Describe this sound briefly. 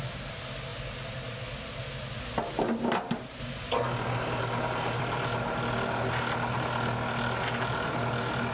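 A machine motor hums steadily, preceded by a few knocks and clatter.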